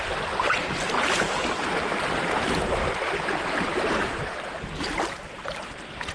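Water sloshing and splashing around a moving kayak's hull, with repeated splashes from paddle strokes, louder in the first half. A low wind rumble on the microphone runs underneath.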